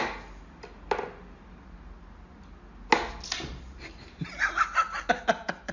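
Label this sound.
cat toy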